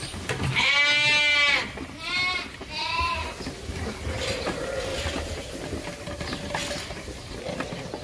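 Lambs bleating: one long, loud bleat about half a second in, then two shorter bleats about a second apart, with only faint sound after.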